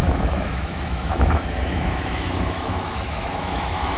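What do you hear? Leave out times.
Low rumble of a vehicle driving slowly, with wind buffeting the microphone.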